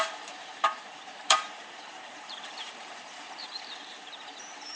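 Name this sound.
ticking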